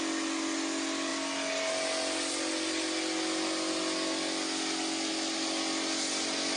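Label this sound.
spray gun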